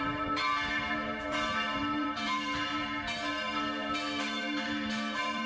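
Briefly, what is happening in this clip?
Full peal of three swinging church bells tuned a', c'' and d'': two St. Florian bells of 1956 and a Böhler bell of 1923. Their strikes overlap in a continuous, uneven clangour over a steady low hum.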